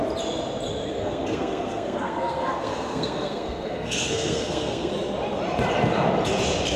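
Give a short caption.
Indoor handball play in a reverberant sports hall.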